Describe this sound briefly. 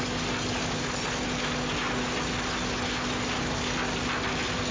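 Scrap metal shredding line running: a steady machine hum with one constant low tone, under a continuous dense clatter of shredded metal pieces moving on the conveyor.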